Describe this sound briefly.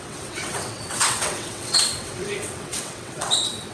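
Celluloid-type table tennis ball being struck back and forth in a doubles rally: sharp tocks of paddle and table hits at an uneven pace, about six in all.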